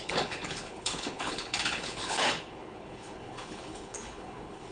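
Metal clinks and scrapes of a steel motorcycle rear axle being worked back through the swingarm, chain adjusters and wheel hub, with a cluster of clanks in the first two and a half seconds and the loudest clank about two and a half seconds in; after that it goes quiet.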